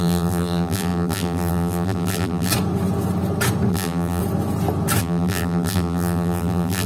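Tarot cards being shuffled by hand: a string of light, irregularly spaced card snaps and flicks, roughly one or two a second, over a faint steady room hum.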